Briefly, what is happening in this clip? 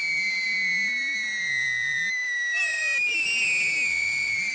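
Handheld bundle of five whistling pencil fireworks burning: a loud, shrill whistle that slides slowly down in pitch.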